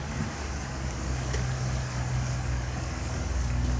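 Steady low hum of a boat's outboard motor under wind buffeting the microphone and choppy water. A second, higher engine tone joins about three seconds in as a skiff with an outboard motor runs past close by.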